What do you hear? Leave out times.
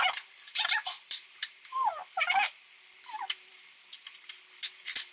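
A woman's short wordless vocal sounds, with a few light plastic clicks and taps from a phone case and screen protector being pressed onto a phone.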